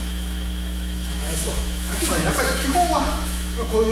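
Steady low electrical hum of the room, with a voice speaking indistinctly for about two seconds in the second half.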